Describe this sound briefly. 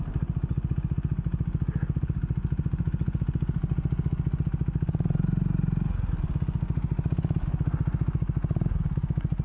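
Motorcycle engine running as the bike rides along.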